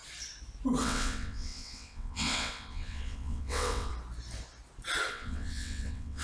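A man breathing hard, with loud snorting breaths and grunts repeated about once a second.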